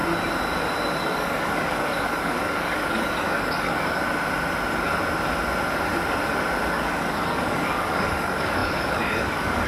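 English Electric Class 37 diesel locomotive running steadily as it draws its coaches slowly along, with a steady high whine held over the engine's rumble.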